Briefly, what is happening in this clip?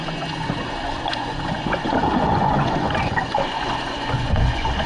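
Scuba diver breathing through a regulator underwater.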